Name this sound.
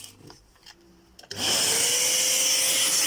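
vacuum cleaner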